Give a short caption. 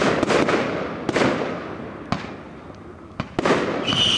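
Fireworks display: aerial shells bursting one after another, sometimes several in quick succession, each bang trailing off in a rolling echo.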